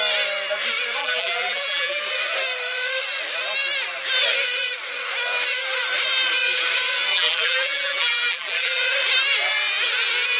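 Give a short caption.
A pack of radio-controlled model racing cars lapping together, their motors making several overlapping high-pitched whines that keep rising and falling as each car accelerates and brakes.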